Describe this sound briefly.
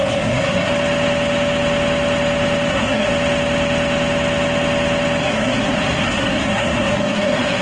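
Ford F-550's 6.0-litre V8 diesel engine running at idle under a steady high whine while the truck's hydraulic aerial boom is raised.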